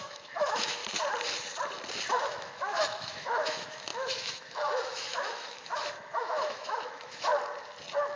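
Cur hog dog barking repeatedly, about two barks a second, each bark sharp and falling in pitch; the barking dies away about a second before the end.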